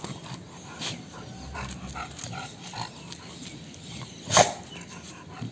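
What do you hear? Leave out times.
Chow chow puppies playing together.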